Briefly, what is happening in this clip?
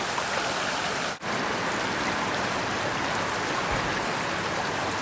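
Shallow creek water running steadily over a gravel bed.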